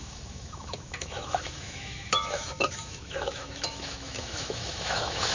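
Water boiling and sizzling on hot fried spice paste in an aluminium kadai, with a metal spatula clicking and scraping against the pan as the masala is stirred. The bubbling hiss grows stronger near the end as the mixture comes to a hard boil.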